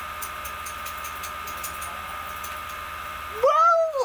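Steady background hum with a constant high whine. Near the end a loud, wavering vocal sound cuts in, its pitch rising and falling.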